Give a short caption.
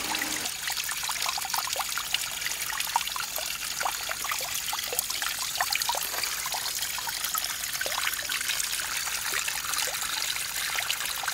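Small garden fountain: water pouring from the mouth of a clay pot onto rocks and into a stone basin, a faint steady trickle.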